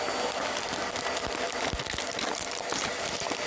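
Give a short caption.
Thin plastic packaging crinkling and crackling as the clear film lid of a Lunchables tray is handled and pulled back, with many irregular small clicks and taps against the plastic tray.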